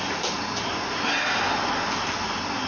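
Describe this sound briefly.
A woman breathing hard from exertion.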